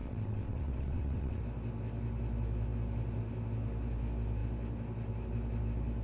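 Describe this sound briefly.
Steady low machine hum with several fixed tones and a slow, regular throb in the bass.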